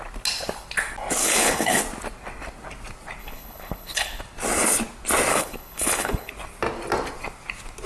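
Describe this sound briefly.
Close-miked eating of cold soybean-broth noodles.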